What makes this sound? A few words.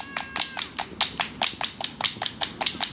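hand clapping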